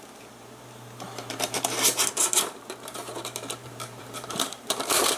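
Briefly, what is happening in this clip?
Metal Pokemon card tin and its contents being handled: irregular clinks and knocks of the tin, with rustling as the booster packs and cards are taken out. A steady low hum runs underneath and drops out a few times.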